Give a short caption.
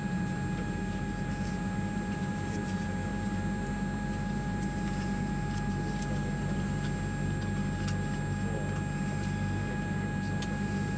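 Cabin noise of a Boeing 787-8 airliner moving slowly on the ground: a steady low hum of the running engines and air systems.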